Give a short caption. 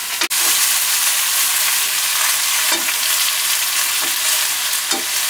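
Sliced vegetables sizzling in oil in a black wok while a metal ladle stirs and scrapes the pan, giving frequent short clicks over a steady hiss.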